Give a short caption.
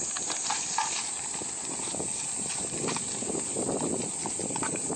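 Bacon strips sizzling in olive oil in an aluminium Trangia mess tin: a steady high hiss with fine crackling.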